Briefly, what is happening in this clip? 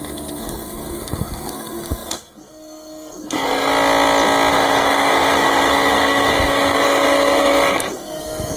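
A 3D-printer-based pick-and-place machine at work.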